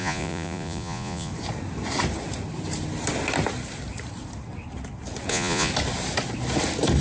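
Fabric of an insulated Eskimo ice fishing hut rustling and flapping as it is unfolded and pulled out by hand, with scattered knocks and one loud thump near the end.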